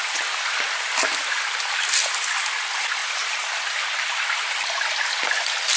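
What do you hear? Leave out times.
A stream rushing steadily.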